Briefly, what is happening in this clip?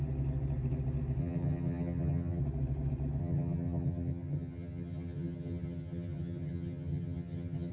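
Cammed 331 cubic-inch small-block Ford stroker V8 (Comp XE274HR cam, short-tube headers, H-pipe with Flowmaster mufflers) idling steadily, giving a classic cammed pushrod exhaust sound.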